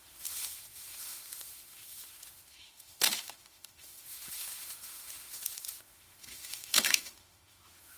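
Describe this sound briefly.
Hands rummaging through dry grass and dead plant debris full of small plastic litter: rustling and crinkling.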